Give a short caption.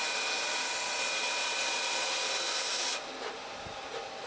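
Band saw running and ripping a thin strip of wood along marked lines to cut out a guitar's tapered end wedge.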